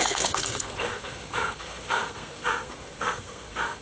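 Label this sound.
dog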